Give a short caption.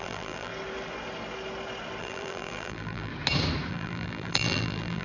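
Coal forge fire burning with a steady rush and a constant low hum.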